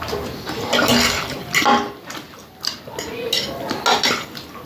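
Spoons clinking and scraping against plates as two people eat macaroni quickly, with a few sharp clinks, the loudest about two seconds in and again near four seconds.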